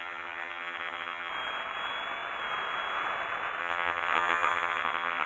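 Electric motor and propeller of a small foam RC Sbach 342 model plane in flight: a faint high whine with a slightly wavering pitch over a hiss, growing louder near the end as the plane comes back toward the camera.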